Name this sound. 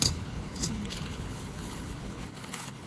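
cordless drill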